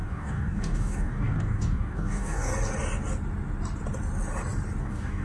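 Steady low rumble of background noise, with faint scratching and a few light clicks as a pencil compass draws an arc on paper.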